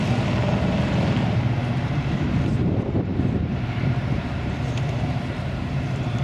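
Towboat's diesel engines running with a steady low drone while pushing a heavy barge tow upstream, the engines laboring under the load.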